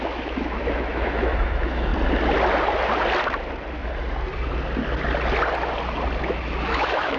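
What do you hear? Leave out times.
Scuba diver breathing through a regulator, recorded underwater: a rushing of exhaled bubbles that swells and fades several times over a steady low hum.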